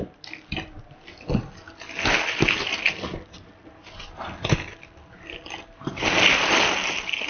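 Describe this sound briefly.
Clear plastic toy bags crinkling and rustling in irregular bursts as packaged toys are picked up and handled.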